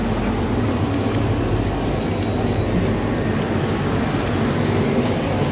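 Steady low mechanical hum and rumble of background machinery, unbroken and even in level.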